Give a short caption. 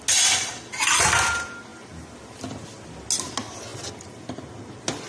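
Sliced carrots tipped from a bowl into a stainless steel pot of simmering stew.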